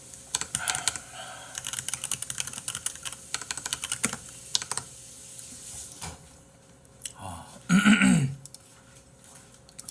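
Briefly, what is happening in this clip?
Scattered clinks and clatter of tableware and utensils mixed with bursts of computer keyboard typing.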